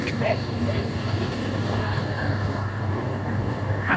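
Steady low rumble of street traffic, a vehicle engine running nearby.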